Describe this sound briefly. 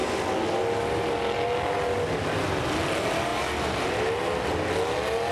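Several demolition derby pickup trucks' engines revving hard together, their pitch climbing and falling again and again as the drivers work the throttle while pushing and ramming.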